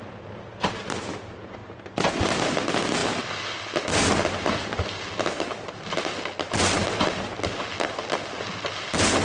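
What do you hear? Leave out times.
Daytime aerial fireworks shells bursting in close succession.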